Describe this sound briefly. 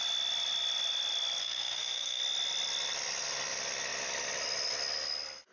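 New Holland tractor diesel engines running.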